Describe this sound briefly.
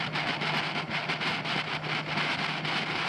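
Suzuki DF90 four-stroke outboard running steadily under way, its constant hum mixed with the rush of wind and water past the moving boat.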